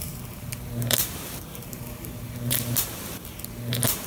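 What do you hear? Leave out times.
Electric arc of a homemade Jacob's ladder, driven by a MOSFET high-voltage driver, striking between two copper wire electrodes.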